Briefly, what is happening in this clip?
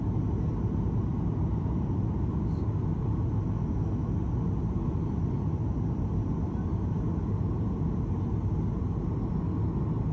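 Steady cabin roar of a Boeing 737-800 on approach, heard from a window seat over the wing.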